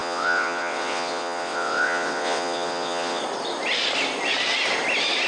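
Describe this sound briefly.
Birds calling from a roosting flock.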